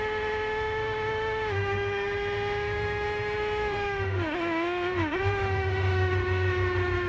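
Honda supersport race bike's engine heard from onboard, held at high revs, with a slight drop in pitch early on, two quick dips and recoveries in pitch around the middle, then a slowly falling pitch.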